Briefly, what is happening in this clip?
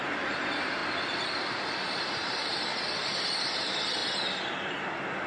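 A train running past on the main line: a steady rush of wheel and rail noise.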